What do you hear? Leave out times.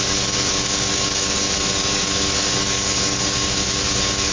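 Steady hiss of an old VHS tape's noise floor, with a faint steady hum underneath; no tool sound is heard.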